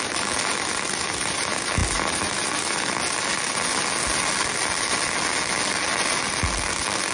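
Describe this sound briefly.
Flux-cored (gasless) wire welding arc from a Weldinger MEW 180 miniSYN inverter welder, run at a lowered voltage setting for less penetration, laying a bead on steel with a steady crackle.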